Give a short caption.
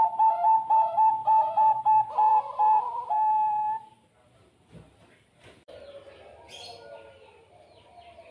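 Bangkok-bred zebra dove (perkutut) cooing.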